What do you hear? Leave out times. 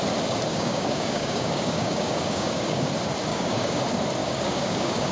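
Water pouring steadily over a concrete canal weir and churning in the channel below.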